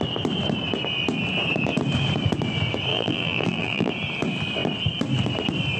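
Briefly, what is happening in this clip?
Starmine fireworks going off in quick succession: a rapid string of sharp bursts and reports.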